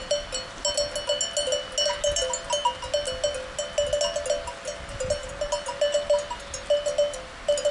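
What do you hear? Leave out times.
Sheep bells clinking irregularly as a grazing flock moves about, many small bells ringing at once.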